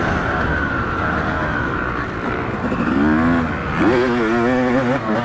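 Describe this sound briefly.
Yamaha YZ250's single-cylinder two-stroke engine under hard riding, its pitch climbing and dropping again and again as the throttle is opened and closed.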